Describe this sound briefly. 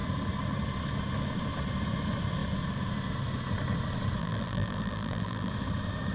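Honda ST1300's V4 engine running under way on the road, with wind and road noise.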